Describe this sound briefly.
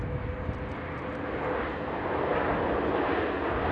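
Boeing 787-9 airliner with Rolls-Royce Trent 1000 engines landing and rolling out.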